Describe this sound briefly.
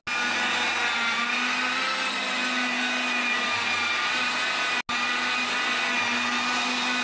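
Rotary polisher with a foam pad running steadily on car paint: a continuous motor whine that wavers slightly in pitch, broken by three very short dropouts.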